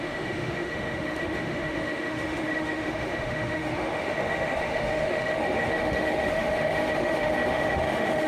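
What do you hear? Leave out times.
Garden-railway model diesel locomotive running with a steady electric-motor and gear whine as it pulls a long freight train past, the wheels rolling on the track.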